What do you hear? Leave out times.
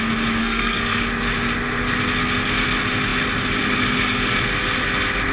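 Snowmobile engine running steadily at cruising speed.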